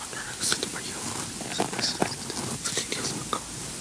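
A priest's low whispered prayer, with faint hissing sibilants and several light clicks scattered through it.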